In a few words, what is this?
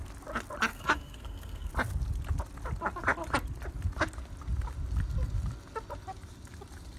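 duck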